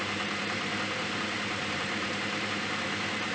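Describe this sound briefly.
Steady background hum with a constant low drone and a faint hiss, no separate knocks or clicks.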